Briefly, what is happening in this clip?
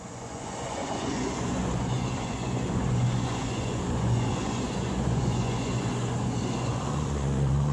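A train passing through the station at speed.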